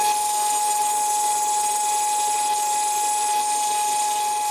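Milwaukee cordless angle grinder with a flap disc grinding a cold MIG weld bead flush on steel square tube. It starts at once and runs at a steady speed: one steady whine with a hiss over it.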